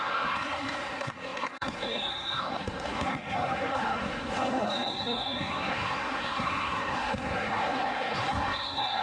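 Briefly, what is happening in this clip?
Indoor volleyball rally: players' sneakers squeak on the court floor and the ball is struck a few times, over continuous calls and chatter from players and spectators.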